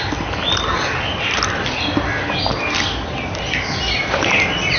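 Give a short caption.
Pizza being chewed close to a clip-on microphone, with scattered sharp mouth clicks, while birds chirp and call in the background.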